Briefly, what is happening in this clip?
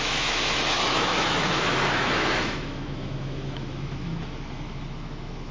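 Touch-free car wash's high-pressure water spray striking the truck's body and windows as the spray arm passes, heard from inside the cab.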